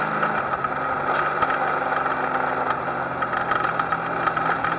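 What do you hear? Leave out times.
On-board race car engine running at speed, its note rising and falling repeatedly as the throttle comes off and back on, under a steady noisy rush, with a few sharp knocks and rattles.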